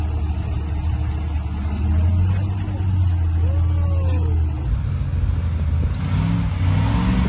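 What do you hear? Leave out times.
A lifted off-road 4x4's engine idling steadily.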